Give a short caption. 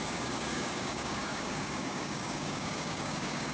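A 100-ton electro-hydraulic CNC press brake running with a steady hum and hiss.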